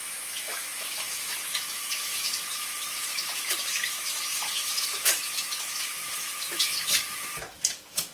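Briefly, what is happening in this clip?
Kitchen tap running into a stainless steel sink while soapy hands are rinsed under it, a steady splashing hiss.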